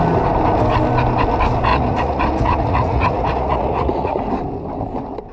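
American Staffordshire terrier panting rapidly, about four breaths a second, as it runs pulling a skateboard, over the steady rumble of skateboard wheels rolling on rough asphalt. The sound fades out near the end.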